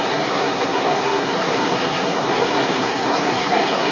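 Steady outdoor background noise with a couple of faint, short, high bird chirps.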